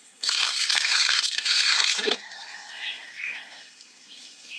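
Liquid biogas effluent poured from a jug into the centre of a pineapple plant, splashing down through its leaves for about two seconds before the pour stops.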